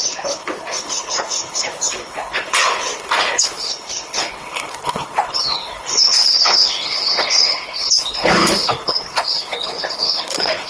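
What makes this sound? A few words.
finch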